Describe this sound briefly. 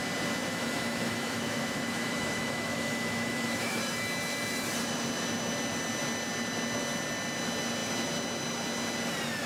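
Mori Seiki mill-turn CNC machining center running with a constant hum. It opens with a spray-like hiss.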